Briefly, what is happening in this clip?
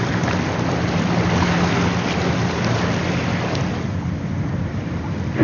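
Steady rush of wind and sea on the deck of a ship at sea.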